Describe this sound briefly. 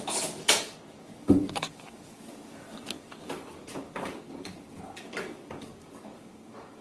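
A cat jumping into an empty bathtub.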